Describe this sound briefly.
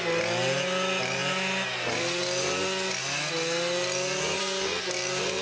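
Two-stroke brush cutters (string trimmers) running, their engines revving up and down over and over as they cut through weeds and brush, with more than one machine going at once.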